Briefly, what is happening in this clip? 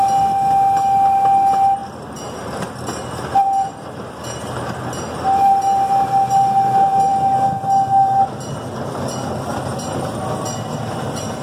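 C.P. Huntington miniature train running along its track, heard from a passenger car.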